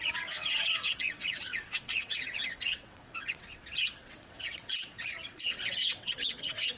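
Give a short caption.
Budgerigars chattering: a steady stream of short chirps and squawks that goes on without a break.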